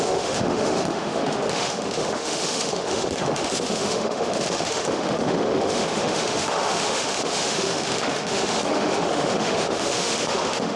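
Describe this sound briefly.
Fireworks, ground fountains and rockets, going off continuously: a dense, unbroken crackle of many overlapping pops and bangs.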